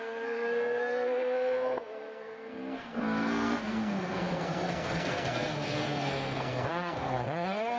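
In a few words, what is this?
rally car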